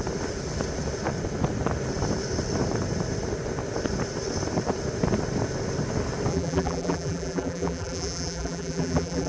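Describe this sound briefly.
Wind rushing over a bike-mounted camera's microphone, with tyre and road rumble, from a road bike descending at speed.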